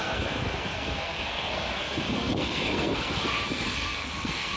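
Jet engines of a twin-engine Airbus narrowbody airliner landing: a steady rushing jet noise as it passes low over the runway with gear down. Wind buffets the microphone at times.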